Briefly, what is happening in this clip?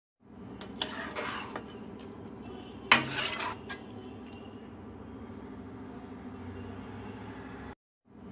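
Metal kitchenware clinking and scraping against a cooking pan in a handful of short bursts.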